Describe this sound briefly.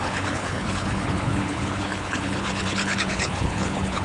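A steady low motor hum over a noisy rush.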